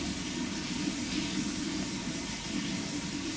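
Laboratory tap running steadily through a water-jet filter pump into the sink, the pump giving suction for vacuum filtration through a Buchner funnel and flask.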